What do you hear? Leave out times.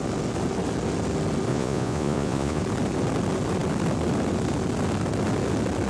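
A Scorpion picklefork boat's engine running steadily.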